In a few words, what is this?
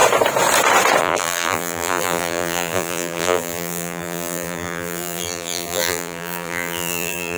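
painting board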